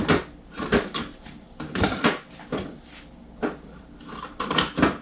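Objects being handled off to the side: a string of irregular clicks, knocks and rattles, coming in short clusters.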